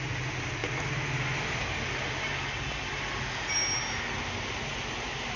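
Steady low mechanical hum with an even hiss, unchanging throughout. A short high-pitched tone sounds about three and a half seconds in.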